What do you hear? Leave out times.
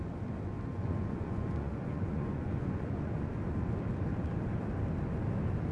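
Giant wind tunnel's fan running at speed.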